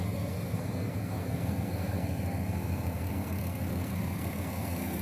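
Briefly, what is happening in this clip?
Diesel engine of a tracked rice combine harvester running steadily while it cuts and threshes rice, a constant low drone.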